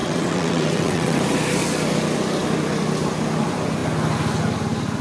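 A motor vehicle engine running in the background: a steady low drone that fades gradually near the end.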